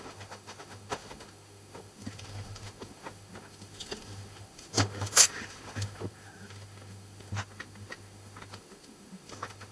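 Black plastic torch housing being handled and pressed closed: scattered clicks and knocks of hard plastic, with a louder clatter about five seconds in.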